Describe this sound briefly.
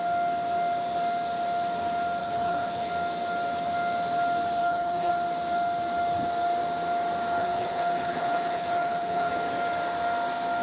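Railway level-crossing warning bell sounding continuously, a steady high tone with an overtone that pulses slightly.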